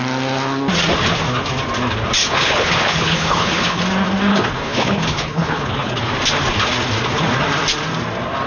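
Mitsubishi Lancer WRC05 rally car's turbocharged four-cylinder engine driven hard at stage pace, heard onboard, its pitch rising and dropping with the gear changes, over loud road and tyre noise and a few sharp cracks. About half a second in, the sound cuts from the car approaching and revving, heard from the roadside.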